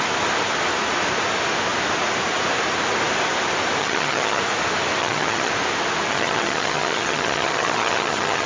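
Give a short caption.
Waterfall pouring onto white water at its base: a steady, loud rush of falling water.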